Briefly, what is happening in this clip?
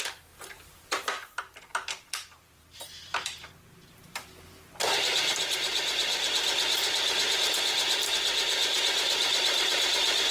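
Milling machine being set up for countersinking aluminium. First come scattered metal clicks as the countersink is fitted in the drill chuck.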